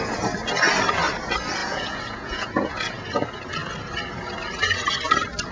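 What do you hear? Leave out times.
Close-up textured sounds: scattered clicks and rustling with light clinks.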